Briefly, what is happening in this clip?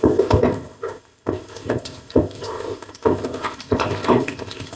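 Sliced garlic and ginger frying in mustard oil in a metal pot, stirred with a spoon that knocks sharply against the pot again and again.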